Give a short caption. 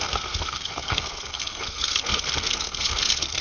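Mountain bike rattling and clattering as it rides fast down a rough dirt and rock trail: tyres crunching on the ground, chain and frame knocking over bumps, with a continuous low rumble underneath. It gets louder and busier in the rougher stretches.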